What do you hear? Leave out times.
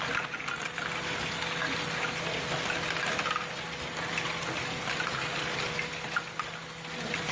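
Lego Great Ball Contraption modules running: a dense, steady clatter of small plastic balls rolling, dropping and rattling through chain lifts and tracks, with a steady hum under it.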